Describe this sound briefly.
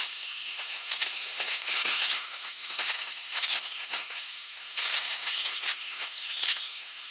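Outdoor background hiss with many scattered short, sharp clicks and crackles.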